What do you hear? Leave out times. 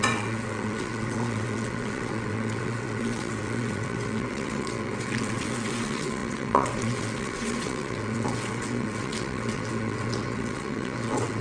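Hands squishing and kneading a thick potato-and-spinach pakora mixture with gram flour in a ceramic bowl, with a few sharp knocks against the bowl. A steady low hum runs underneath.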